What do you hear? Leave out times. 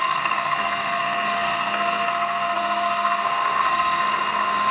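CNC wood lathe running steadily, a continuous machine whine with several held tones.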